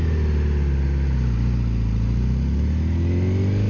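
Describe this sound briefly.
Honda CBR1000RR (SC59) inline-four engine under way.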